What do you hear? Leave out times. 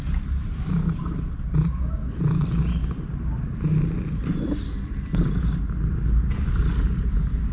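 A cat purring loudly close to the microphone.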